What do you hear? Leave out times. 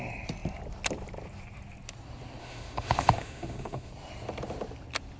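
Scattered clicks and knocks of gear being handled on a fishing kayak.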